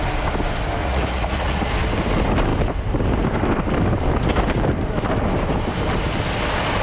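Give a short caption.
Jeep driving on a rough off-road track: engine and road noise with jolts and rattles, and wind buffeting the microphone.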